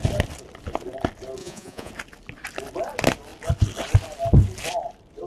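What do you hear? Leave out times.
Plastic shrink-wrap being torn and crinkled off a cardboard trading-card box, with crisp cardboard clicks and taps as the box is handled and opened.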